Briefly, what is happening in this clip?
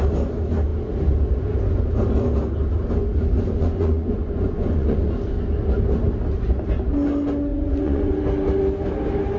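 Toei 5300 series electric train running: a steady rumble of wheels on rail with frequent rail-joint clicks, under the whine of its Mitsubishi GTO-VVVF inverter and traction motors.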